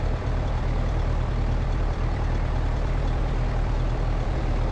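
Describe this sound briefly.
1958 Massey Ferguson 35 tractor engine running steadily under load as it pulls a plough, heard from underneath the tractor.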